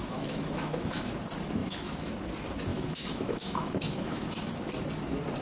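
Close-up eating sounds of a person chewing rice and chicken curry eaten by hand: short wet clicks and smacks at an irregular pace.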